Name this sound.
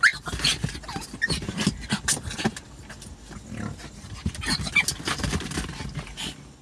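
dog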